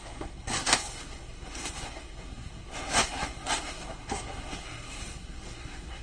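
Light, irregular handling noises: short scrapes and rustles as a foam base with an electric candle and artificial fall leaves are pushed into place inside a picture-frame lantern, over a steady low hum.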